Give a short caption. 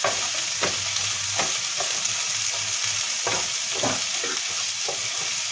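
Beef frying in a pan with a steady sizzle while being stirred, the spatula scraping and clicking against the pan.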